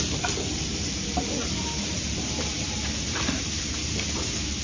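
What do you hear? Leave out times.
Food sizzling on a tabletop grill: a steady hiss with a few faint clicks and pops.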